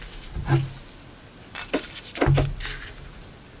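Hands wrapping blue tape around a rolled-paper blowgun dart: a few short crinkles and clicks of tape and paper, with quieter stretches between.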